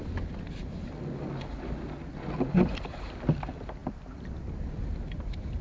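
Steady wind rumble on the microphone, with a few sharp knocks and rustles about halfway through as a crab pot's line is hauled in by hand over the side of a kayak.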